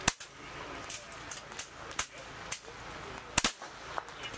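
PCP air rifles firing on a benchrest line: several sharp shots at irregular intervals, the loudest about a third of a second in and about three and a half seconds in.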